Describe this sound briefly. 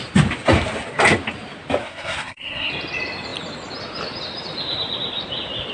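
A few sharp knocks and thumps in a small wooden room.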